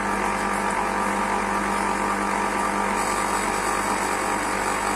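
Electric citrus juicer's motor running with a steady hum as a lemon half is held down on the spinning reamer under the press lever.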